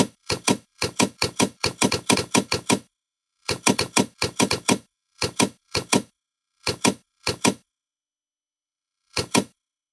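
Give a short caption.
Computer mouse clicking: sharp single clicks and quick runs of clicks, often in pairs, with complete silence between them.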